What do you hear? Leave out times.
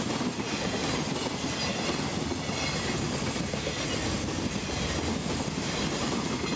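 Freight train's container flat wagons rolling past at close range, steel wheels running over the rails in a steady loud rush.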